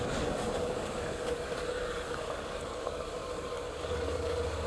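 Honda NC700X's parallel-twin engine running steadily while riding a dirt road. About four seconds in, its low hum grows louder.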